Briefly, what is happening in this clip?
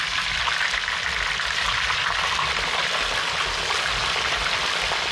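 Tucunaré (peacock bass) frying in hot oil in a plow-disc pan: a steady sizzle with dense little crackles.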